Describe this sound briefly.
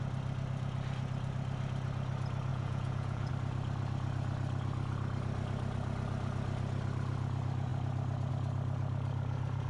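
The 1974 White Road Boss's 8V71 two-stroke Detroit Diesel running hard and steady with the truck chained down.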